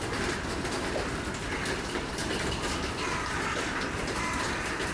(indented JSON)
{
  "title": "Seraing, Belgique - The coke plant",
  "date": "2017-03-18 15:00:00",
  "description": "In the abandoned coke plant, walking in the \"tar\" section of the factory, while rain is falling. Everything here is dirty and polluted.",
  "latitude": "50.61",
  "longitude": "5.53",
  "altitude": "66",
  "timezone": "Europe/Brussels"
}